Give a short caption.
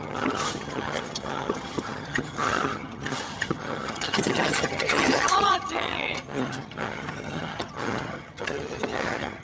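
Practice swords knocking against shields in close sparring, in two flurries of sharp clacks.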